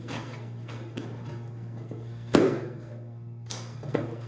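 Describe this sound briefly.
A cardboard box being opened by hand: a knife blade slitting the packing tape.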